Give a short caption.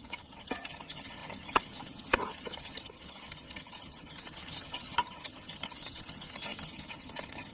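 Fish pieces frying in hot oil in a black iron wok, a steady sizzle, with a metal spatula now and then clicking and scraping against the pan as the pieces are turned. The fish is nearly done, fried crisp and red-brown.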